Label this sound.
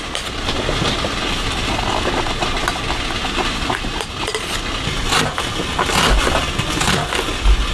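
knocks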